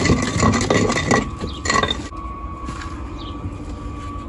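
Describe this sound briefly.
Building work with hand tools: scattered taps and scrapes.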